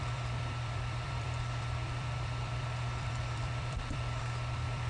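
Computer mouse clicking twice in quick succession, twice over: about four seconds in and again near the end. Under the clicks runs a steady low hum with hiss.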